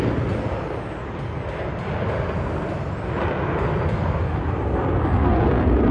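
Jet noise from an F/A-18 Super Hornet's twin turbofan engines as it flies across the sky overhead. It is a steady, rumbling roar that swells about four and a half to five and a half seconds in.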